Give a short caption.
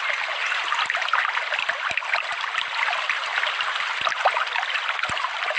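A shallow stream running over rocks, with a steady babbling rush of water.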